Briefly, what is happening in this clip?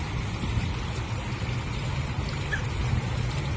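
Low fountain jets splashing steadily into a shallow pool, over a low rumble.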